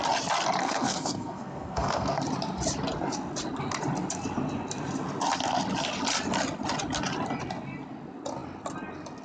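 Yellow Labrador retriever eating dry kibble from a bowl: a quick, irregular run of crisp crunches and clicks as it chews and picks up the pellets, fading out near the end.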